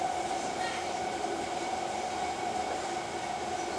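Kawasaki C151 MRT train running at speed, heard from inside the car: a steady rumble of wheels on rail with a whine held at one pitch from its Mitsubishi GTO chopper propulsion.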